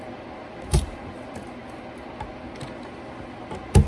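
A few sharp clicks and taps, one about a second in and a quick cluster near the end, from a multi-tool blade and copper wire ends knocking in an electrical box while insulation is stripped off the wires.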